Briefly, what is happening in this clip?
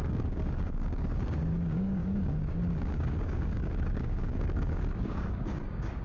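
Riding on a Yamaha R15, a single-cylinder sport bike: a steady, loud rush of wind noise on the camera with the engine running underneath.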